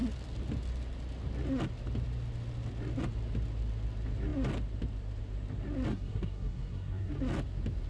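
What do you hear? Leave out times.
Steady low road and engine rumble inside a moving car's cabin on a wet road.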